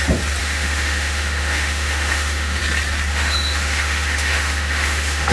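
Steady, gentle sizzling from a pan of bow-tie pasta and vegetables on low heat as a silicone spatula stirs through it, with a couple of soft knocks. A steady low hum runs underneath.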